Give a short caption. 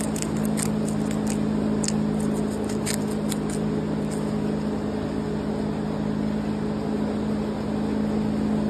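Guinea pig chewing lettuce close to the microphone.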